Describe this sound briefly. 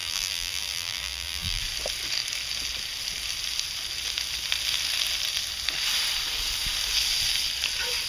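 Sliced red onions sizzling steadily in bacon grease in a cast-iron skillet.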